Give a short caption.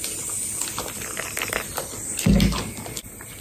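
Mostly quiet, with faint small clicks and rustles of a paper candy wrapper being handled.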